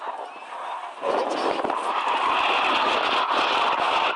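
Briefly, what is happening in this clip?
Red Arrows BAE Hawk T1 jets passing overhead.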